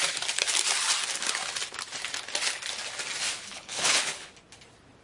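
Small plastic bags of diamond-painting drills crinkling as they are handled, a dense run of fine crackles that dies away near the end.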